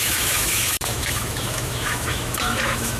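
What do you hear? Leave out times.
Salt being rubbed by hand into a whole snakehead fish in a stainless steel bowl: irregular gritty scraping and rustling, with a few sharper knocks of the fish against the metal bowl.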